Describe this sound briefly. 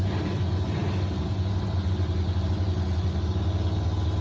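Drag-race cars, an old pickup truck and a Mustang, idling loudly at the starting line with a heavy engine rumble.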